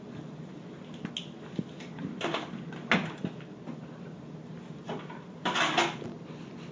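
A plastic spoon clicking and scraping in a small plastic yogurt cup, with the cup knocking on a plastic highchair tray. Scattered light clicks, with louder clatters about three and five and a half seconds in.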